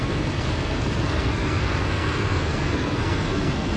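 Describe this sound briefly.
Mixed freight train of boxcars, tank cars and covered hoppers rolling past: a steady, low rumble of steel wheels on rail.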